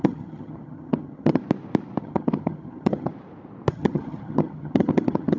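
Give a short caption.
Aerial fireworks display.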